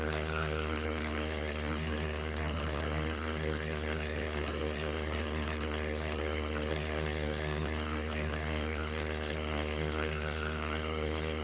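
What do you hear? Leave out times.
Paramotor engine and propeller running at a steady cruise setting in flight, a constant loud drone with no change in pitch.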